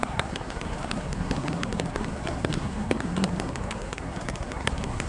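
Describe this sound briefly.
Steady rain falling, a constant hiss dotted with many sharp, irregular drop hits close by.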